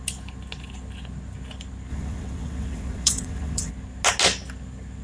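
Small sharp clicks and clinks of a dropper bottle being opened and its glass dropper taken out, with a short cluster of louder clicks a little past the middle.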